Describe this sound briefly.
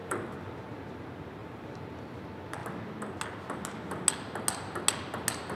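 Table tennis ball clicking sharply off the rackets and table in a rally.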